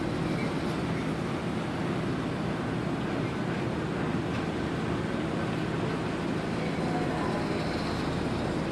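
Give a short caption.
Boeing 777-300ER's GE90 jet engines giving a steady roar with a low hum underneath, as the airliner decelerates along the runway after touchdown.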